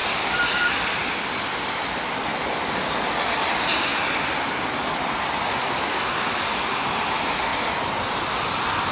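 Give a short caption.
City street traffic noise while a modern low-floor tram runs in along the tracks to the stop, with faint brief wheel squeals.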